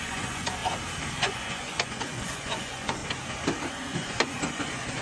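A steady hiss with irregular sharp knocks and clicks over it, starting abruptly.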